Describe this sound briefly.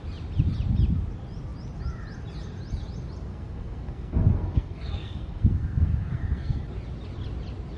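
Rose-ringed (Indian ringneck) parakeets calling at a tree nest hole: repeated rapid trains of short, harsh, high chattering calls.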